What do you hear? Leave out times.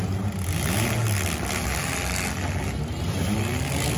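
Several demolition derby cars' engines running together and revving, their pitch rising and falling.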